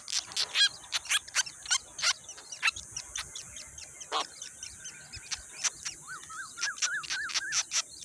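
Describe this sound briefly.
Rufous treepies at the nest.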